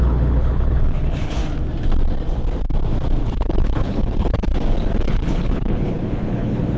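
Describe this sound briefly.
Mercedes-Benz Citaro G C2 articulated city bus's diesel engine idling while standing at a stop, a steady low drone with a hum.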